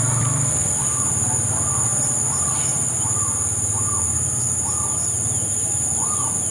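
Steady high-pitched insect drone, with faint short bird call notes repeating every half second to a second.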